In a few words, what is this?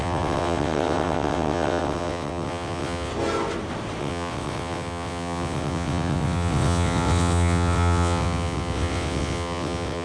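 sound effect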